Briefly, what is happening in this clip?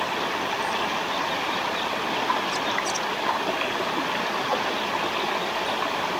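Forest stream flowing, a steady rush and babble of water over stones.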